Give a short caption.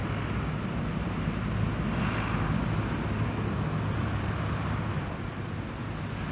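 Boeing 747's four jet engines running with a steady rush as the airliner rolls out on the runway after touchdown, swelling and easing a couple of times.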